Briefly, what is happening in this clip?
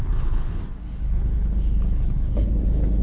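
Car cabin noise.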